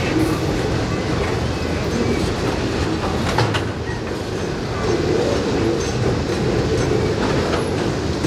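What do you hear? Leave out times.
Freight train of loaded flatcars rolling past close by: a steady rumble of steel wheels on rail with irregular clicks as the wheels cross rail joints.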